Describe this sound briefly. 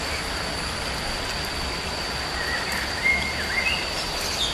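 Forest ambience.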